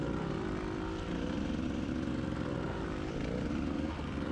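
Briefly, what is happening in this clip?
Dirt bike engine running while riding along a dirt track, its revs rising and falling several times.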